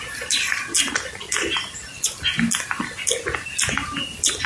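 A Java macaque grooming a person's hair at close range: faint, irregular soft clicks as it picks through the hair.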